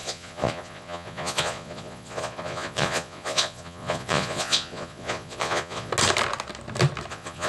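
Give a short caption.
Clear plastic blister and cardboard backing card of a toy package crinkling and crackling in the hands, with irregular sharp clicks and taps as the blister is worked loose from the card.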